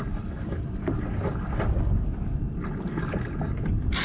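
Steady wind and water noise around a fishing kayak, with a few faint clicks. About three and a half seconds in comes a loud hiss lasting under a second.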